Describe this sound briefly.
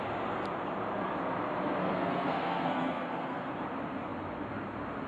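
Steady city traffic passing close by.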